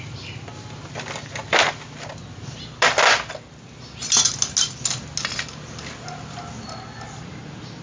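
Hard plastic clicks and clatters as the chrome-plated trim bar is pulled off a Mitsubishi Strada pickup's front grille and set down. There are a couple of clicks, then the loudest crack about three seconds in, then a quick run of clicks a second later.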